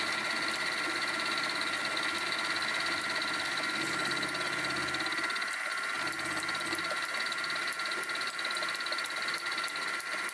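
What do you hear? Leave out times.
Sieg SX2P mini-mill running.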